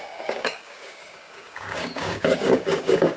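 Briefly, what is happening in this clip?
Knife sawing through a loaf of bread on a bamboo cutting board in two spells of rasping strokes through the crust. A few sharp knocks of the blade or loaf against the board come in between.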